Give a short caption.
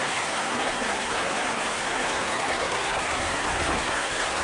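A shallow river running over rocks: a steady rush of flowing water.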